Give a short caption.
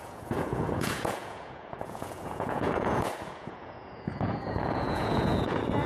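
Aerial fireworks being launched and bursting overhead: many sharp bangs and pops at irregular intervals.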